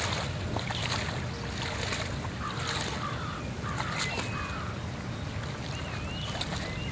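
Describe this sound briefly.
Small waves lapping on a stony shore over a low steady rumble, with birds calling now and then in short chirps.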